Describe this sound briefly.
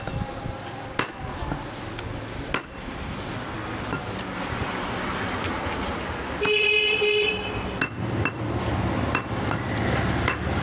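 Steel cleaver chopping goat meat on a wooden log block: about two dozen sharp chops at uneven intervals.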